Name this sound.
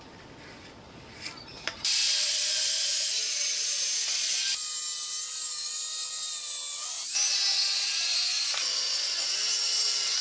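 angle grinder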